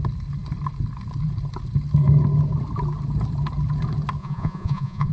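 Muffled underwater sound from a camera submerged in the sea: a steady low drone with scattered small clicks and ticks.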